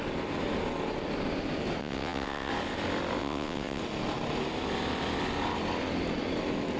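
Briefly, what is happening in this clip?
Several sportbike engines running at once in a loud, continuous din.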